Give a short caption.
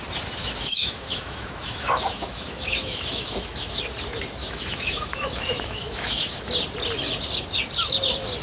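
Farmyard birds.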